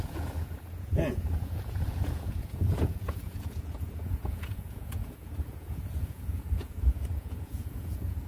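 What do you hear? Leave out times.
Someone rummaging through gear in the back of a cluttered van.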